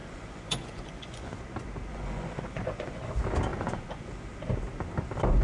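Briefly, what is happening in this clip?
Scattered small metallic clicks, taps and rattles of a car radio unit and its mounting hardware being handled and fitted back into a pickup's dash opening, with one louder knock late on.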